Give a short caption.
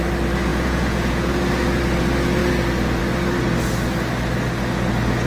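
Vehicle engine running steadily while driving along: an even, deep drone with a steady hum above it.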